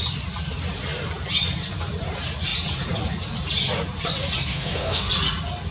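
Insects trilling: a high-pitched trill that comes and goes in pulses about once a second, over a low steady rumble.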